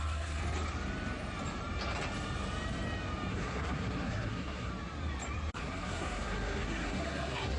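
Front-loader garbage truck with a Mantis FL body running steadily, with a whine that rises and falls over its low engine rumble. There is a short burst of noise about two seconds in and a louder one near the end.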